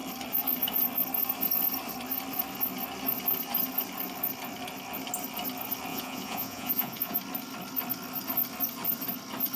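Planer thicknesser's handwheel being cranked to wind the thicknessing table up: a continuous run of quick, uneven mechanical clicks and whirring from the table-raising mechanism, over a steady low hum.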